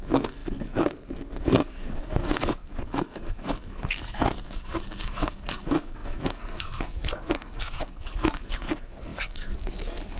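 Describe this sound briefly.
Shaved ice crunched between the teeth, hard crunching in a rapid, irregular run of crisp cracks.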